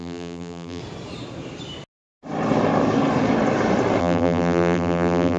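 Steady outdoor background rumble with a low hum. It starts quiet, drops out briefly at an edit about one and a half seconds in, then comes back louder and stays steady.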